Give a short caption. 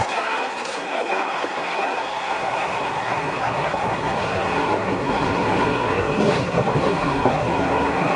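Sanyo Electric Railway electric train running, heard from inside the car: steady wheel-on-rail noise with a faint high whine and occasional clicks.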